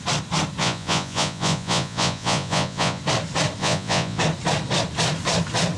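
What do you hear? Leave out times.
Saddle-tank steam locomotive hauling a train of wagons.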